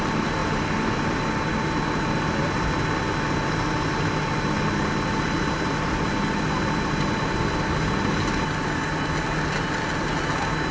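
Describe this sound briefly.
Steady low rumble of idling vehicle engines, with a constant thin high-pitched whine over it.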